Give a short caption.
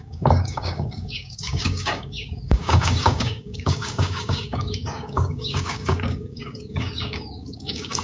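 Kitchen knife cutting beef steak into small pieces on a plastic cutting board: irregular taps of the blade against the board.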